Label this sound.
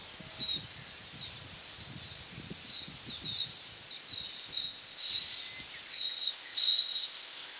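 birds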